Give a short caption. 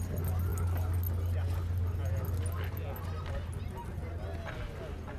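Low rumbling handling noise from a phone pressed against a Bernese mountain dog's long coat, the fur brushing over the microphone.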